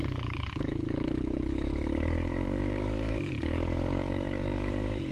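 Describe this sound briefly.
Honda 250EX quad's single-cylinder four-stroke engine under riding load, its revs rising and falling repeatedly as the throttle opens and the gears change.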